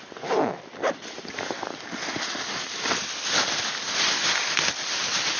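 A camera backpack being unzipped and rummaged through: a zip near the start, then steady rustling of fabric and gear being shifted inside the pack.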